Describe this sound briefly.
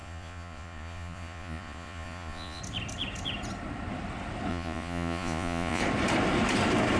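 EMD G-16 diesel-electric locomotive running slowly toward and past, its two-stroke V16 diesel rumbling and growing steadily louder as it nears.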